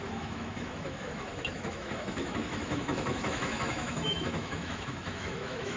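Steady low mechanical rumble, engine-like, with one sharp tap a little under one and a half seconds in.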